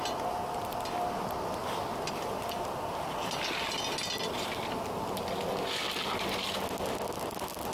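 Long fire of stacked logs burning with a steady rush of flame and many sharp crackles and pops, which come thicker near the end.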